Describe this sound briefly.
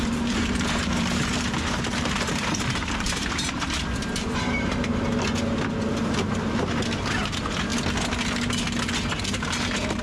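An engine runs steadily beneath continual crunching and cracking of material being crushed, typical of scrapyard machinery at work.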